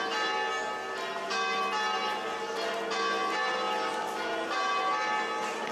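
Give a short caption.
Church bells pealing, several bells of different pitch struck over and over so that their tones overlap without a break.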